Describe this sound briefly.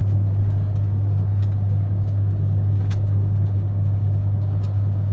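Commercial tumble dryers running: a steady low hum with an even whirr over it and a few faint ticks.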